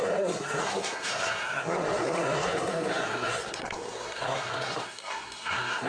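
Two dogs, one a greyhound, growling steadily as they pull against each other over a toy in a play tug-of-war. The growling is loudest at the start, eases off for a moment around four and a half seconds in, and swells again near the end, with one sharp click about three and a half seconds in.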